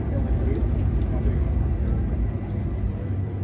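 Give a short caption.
Indoor hall ambience: indistinct voices of people talking over a steady low rumble.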